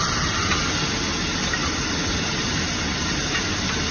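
Corn kernels coated in cornflour sizzling steadily as they deep-fry in hot oil.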